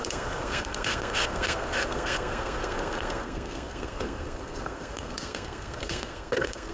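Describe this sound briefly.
Hands seasoning a raw zander fillet in a foil tray: handling noises on the aluminium tray.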